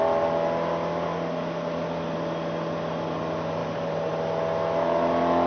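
Fiat 124 Spider Abarth's modified 1.4-litre turbocharged four-cylinder heard from inside the cabin under way: it pulls with a slowly rising pitch, eases off in the middle, then climbs again near the end as the driver gets back on the throttle.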